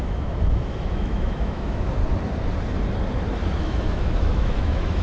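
Low, steady rumble of a Boeing 737-800's CFM56 jet engines as the airliner climbs away after takeoff.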